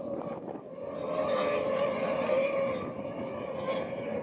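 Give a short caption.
Racing powerboat engines running at high revs as the boats pass at speed, a steady high engine drone that wavers in pitch.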